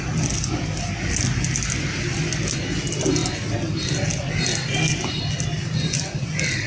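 Spicy sauce being spread over a pizza base: faint scrapes and a scattering of small clicks and taps, over a low steady hum.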